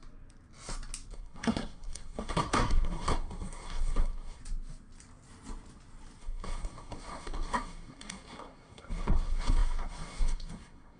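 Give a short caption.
Cardboard shipping case being opened by hand: packing tape torn off and cardboard flaps and inner cases scraped, rubbed and knocked as they are pulled out, in irregular strokes with a few sharp knocks.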